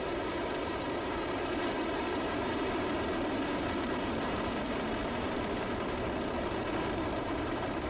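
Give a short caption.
Rocket engines firing at liftoff on the Unha-3 launcher: a loud, steady noise that does not let up.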